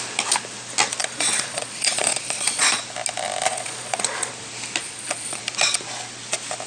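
Irregular small clicks and ticks from a small screwdriver and tiny screws being worked into the metal frame that holds a laptop's LCD panel, the screws fiddly to start.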